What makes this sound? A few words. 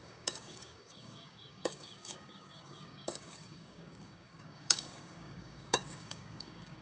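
spoon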